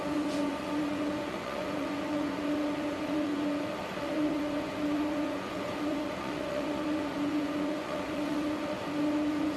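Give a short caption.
Tram heard from inside the passenger car: a steady hum with one strong constant tone and fainter tones above it, over an even running noise.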